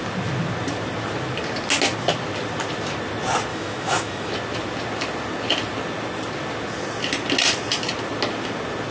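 Plastic Lego bricks clicking as they are handled and pressed together, a few scattered sharp snaps, the loudest about one and a half seconds in and near the end.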